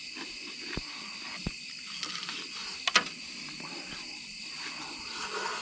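Steady chirring of night insects, with a few short crunches from chewing crispy fried chicken, about a half, one and a half and two and a half seconds in.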